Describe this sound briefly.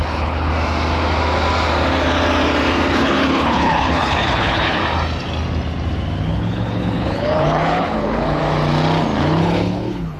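Drag-racing off-road vehicles' engines, a buggy's and an old Ford's, revving and accelerating on a snow track.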